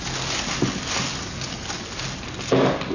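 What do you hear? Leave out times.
Thin plastic carrier bag rustling and crinkling as plastic surprise eggs are pulled out of it, with a few knocks as eggs are set down on a wooden table.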